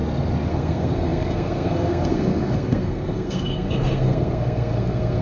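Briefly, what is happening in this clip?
City road traffic heard from a moving vehicle: steady engine and tyre rumble.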